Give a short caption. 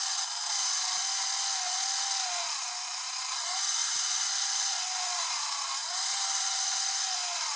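Quorn tool and cutter grinder's spindle and wheel running with a steady whine and the hiss of grinding, as the wheel grinds primary back relief into the teeth of an Acme tap.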